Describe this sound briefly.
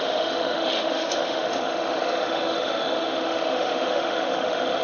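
High-voltage arc from a flyback transformer driven by a home-built class-D amplifier, giving off a steady hissing buzz with a few steady hum tones and a couple of faint ticks.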